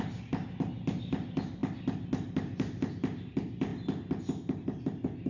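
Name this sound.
mallet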